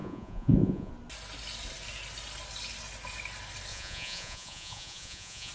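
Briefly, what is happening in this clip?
Kitchen faucet running into a stainless-steel sink, the stream splashing over raw shrimp in a metal mesh colander as they are rinsed by hand.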